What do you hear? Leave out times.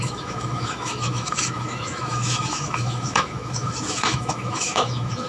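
Fingers rubbing and scratching on the black plastic underside of an electric kettle's base.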